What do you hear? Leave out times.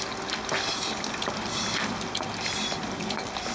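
Hand floor pump being worked to force air into a plastic soda bottle.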